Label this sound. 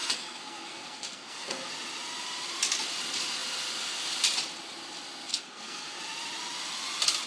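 robot motor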